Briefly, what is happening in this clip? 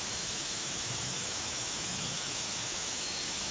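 Handheld electric blow dryer running continuously as it dries a chow chow's thick coat: a loud, steady rush of air with a thin, high motor whine.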